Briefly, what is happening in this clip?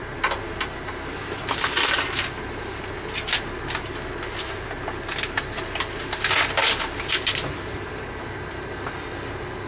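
Thin slices of meat frying on an electric tabletop hot plate: a few clicks and knocks from handling the plate and chopsticks.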